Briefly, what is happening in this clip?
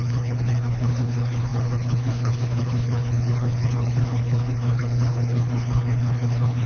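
Washing machine running: a steady low hum with an even whir over it that does not change, and a few faint clicks now and then.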